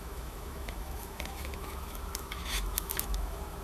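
Light handling of a clear plastic camera screen protector and its film: scattered soft clicks and ticks, with a brief crinkle a little under three seconds in.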